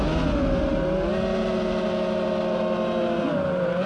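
FPV racing quadcopter's Emax Eco II brushless motors whining, several pitches held together and gliding gently down and back up with the throttle. A lower steady hum joins for a couple of seconds in the middle.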